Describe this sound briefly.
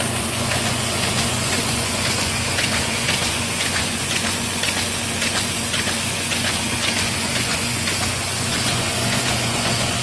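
Baum 714 Ultrafold air-feed paper folder running with its air pump on: a steady machine hum and air hiss, with faint fast ticking as sheets feed through the folding rollers.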